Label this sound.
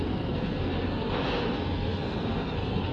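rumble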